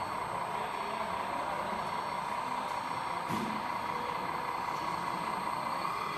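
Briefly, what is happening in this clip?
Steady whine of radio-controlled hydraulic excavators' pumps as the scale machines dig.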